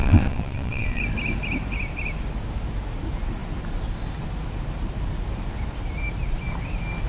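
Songbirds chirping in a garden: a quick run of high chirps about a second in, then more calls near the end, over a steady low rumble, with a single knock just after the start.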